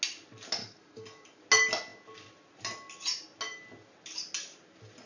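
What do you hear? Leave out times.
Salad utensils clinking and scraping against a glass salad bowl as a dressed salad is tossed.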